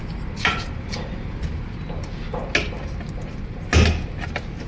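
Three sharp clicks and knocks with faint ticks between them, the loudest near the end. They are the sound of a brake bracket and its screws being handled against an electric balance bike's frame while a screwdriver starts the screws.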